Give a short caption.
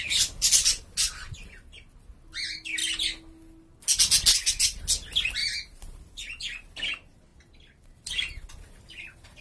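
Budgerigars and cockatiels in an aviary chirping and chattering in short, quick bursts.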